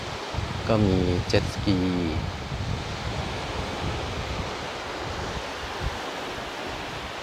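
Steady rush of sea breeze and gentle surf on a sandy beach, the wind buffeting the microphone.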